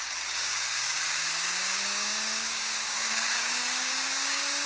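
Compressed air hissing from an air hose onto a fidget spinner, with the spinner's bearing whirring and rising steadily in pitch as it spins up, levelling off near the end.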